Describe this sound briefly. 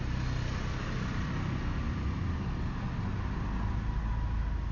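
Road traffic with motor vehicles passing close by.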